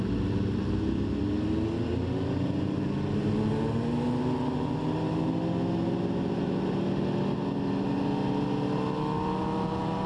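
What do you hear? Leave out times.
Onboard sound of a sport motorcycle's engine running while riding, over road and wind rumble.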